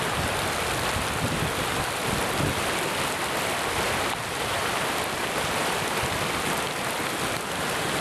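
Heavy rain pouring onto a car and the muddy floodwater around it: a steady, unbroken hiss with a few sharper drop hits.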